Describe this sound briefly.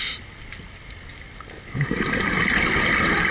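Scuba diver breathing through a regulator underwater, slow and regular.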